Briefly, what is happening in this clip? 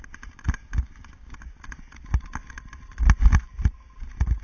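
Cyclocross bike and its onboard camera rattling and knocking over bumpy grass at race pace.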